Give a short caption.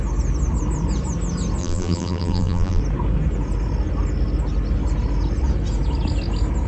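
Outdoor bush ambience.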